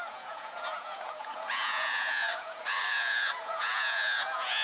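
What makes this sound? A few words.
swans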